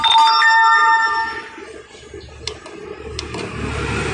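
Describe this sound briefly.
A handheld 35 W megaphone plays its built-in siren effects through its horn speaker.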